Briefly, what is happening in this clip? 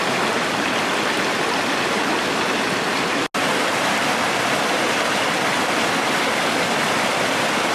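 Mountain stream rushing and splashing over rocks in small cascades, a steady full rush of water.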